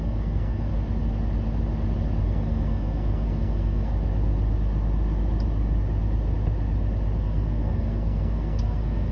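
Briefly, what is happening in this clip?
Heavy truck engine running at road speed with tyre noise on a wet road, heard from inside the cab.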